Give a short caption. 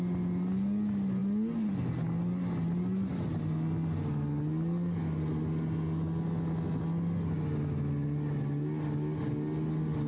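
1999 Polaris snowmobile's two-stroke engine running under way.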